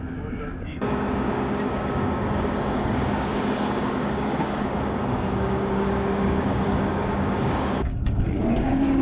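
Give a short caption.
Steady machinery hum with a low drone and a few steady tones.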